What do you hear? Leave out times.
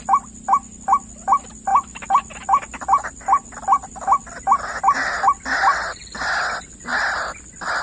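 White-breasted waterhen calls played as a lure.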